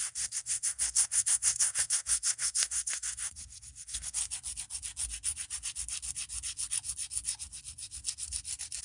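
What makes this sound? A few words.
sandpaper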